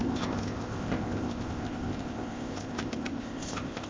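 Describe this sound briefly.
Deep-frying oil sizzling and crackling around fried dumplings as they are lifted out with a wire-mesh skimmer.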